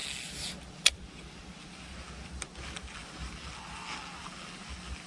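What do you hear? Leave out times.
A cast with a baitcasting reel.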